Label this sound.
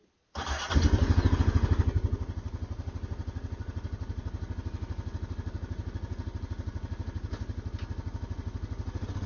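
ATV engine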